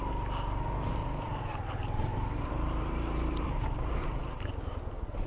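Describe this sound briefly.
Motorcycle engine running steadily while riding.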